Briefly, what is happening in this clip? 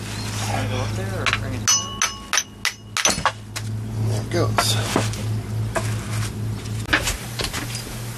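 Scattered metallic clinks and taps of hand tools and alternator parts being handled.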